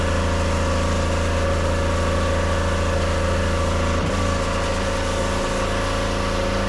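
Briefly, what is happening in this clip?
Pressure washer running steadily: an engine-driven pump with the high hiss of the water jet striking a vinyl fence.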